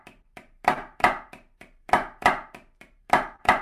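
Drumsticks on a practice pad playing hand-to-hand sixteenth notes with a flam on the fourth note and on beat one, the flams heard as pairs of loud strokes about a third of a second apart, repeating about every 1.2 s with quieter strokes between. Both flams are accented, the left-hand one included, which makes the pattern sound a bit forced: the left-hand flam should be soft.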